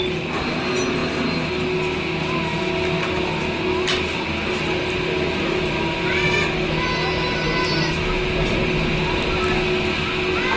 Seilbahn Wasserfallen nach Waldenburg, Einstieg laufend